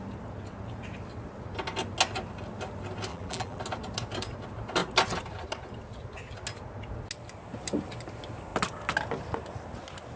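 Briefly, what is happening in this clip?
Scattered, irregular light clicks, knocks and rattles of hands handling parts around the radiator and plastic fan shroud.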